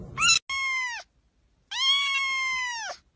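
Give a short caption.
Cats meowing: a kitten gives three short, high meows.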